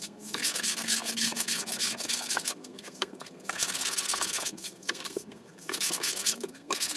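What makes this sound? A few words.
sanding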